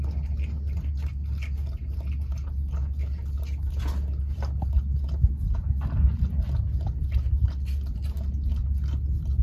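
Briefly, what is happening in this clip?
Raccoon dabbling its paws in a shallow tub of water, feeling for pieces of egg, with many small wet clicks, splashes and drips, over a steady low rumble.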